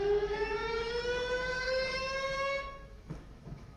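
A siren winding up, its wail rising steadily in pitch and levelling off, then cutting off suddenly about three seconds in. A single knock follows shortly after.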